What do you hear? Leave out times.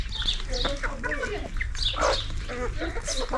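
Domestic hens clucking and calling as they feed, many short wavering calls overlapping, with high chirps above them.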